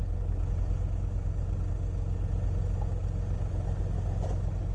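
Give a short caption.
Construction machinery diesel engine running steadily.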